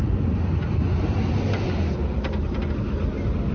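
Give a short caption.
Rumble of a bicycle rolling on a city street, with scattered rattling clicks from the bike over bumps.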